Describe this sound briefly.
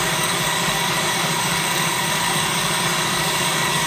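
Electric food processor running steadily, chopping boneless chicken mixture for kofta into a fine mince.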